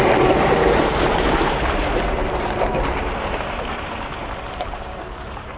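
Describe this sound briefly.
A New Holland tractor towing a twin-axle tipping trailer drives past on a gravel track.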